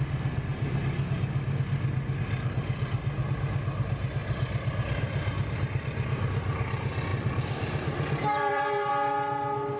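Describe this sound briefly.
Diesel-electric locomotive approaching with a steady low rumble.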